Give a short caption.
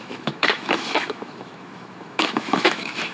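Roller hockey on an asphalt driveway: scattered sharp clacks and taps of sticks, a street hockey ball and goalie gear, with inline skate wheels rolling on the pavement.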